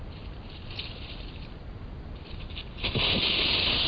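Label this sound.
leaf rustling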